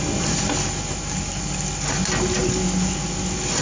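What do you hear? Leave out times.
Wooden spatula tapping and scraping in the cups of a nonstick muffin pan as it presses down a flaked oat and buckwheat mixture: faint, irregular taps and scrapes.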